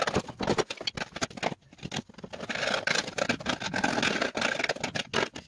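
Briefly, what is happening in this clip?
Caked grass being scraped off the underside of a steel riding-mower deck with a hand scraper.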